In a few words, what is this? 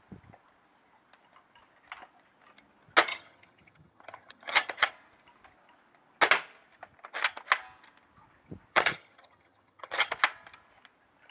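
BB gun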